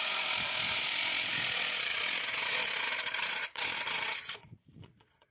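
DeWalt cordless drill boring a hole through PVC pipe, its motor running steadily under load. It cuts out for an instant about three and a half seconds in, runs again briefly, then stops about four and a half seconds in.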